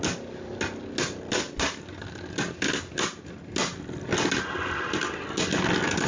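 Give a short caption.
Two Beyblade Burst tops clashing again and again on a plastic stadium floor.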